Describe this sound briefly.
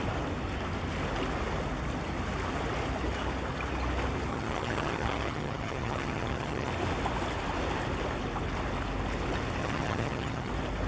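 Steady rushing noise of wind and sea water washing against breakwater rocks, with low rumbles of wind on the microphone now and then.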